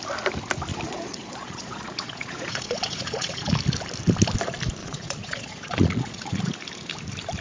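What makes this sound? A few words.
pouring water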